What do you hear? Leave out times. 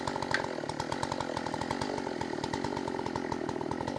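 Two-stroke chainsaw felling a casuarina tree: idling.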